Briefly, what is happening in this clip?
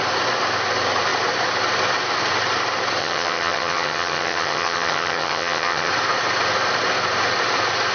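Milling machine running with a carbide end mill cutting a 5/8-inch groove across a metal block, hand-fed: a loud, steady cutting noise over the machine's hum.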